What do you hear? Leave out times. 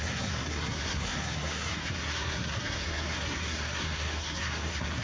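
Massey Ferguson tractor engine running steadily while pulling a Standen Cyclone beet harvester.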